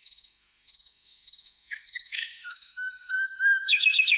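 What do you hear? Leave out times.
Garden birds singing and calling.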